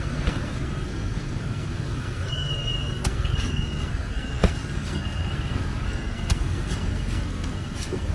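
Steady low rumble of street traffic, with a few sharp knocks scattered through it and a thin steady high tone in the middle part.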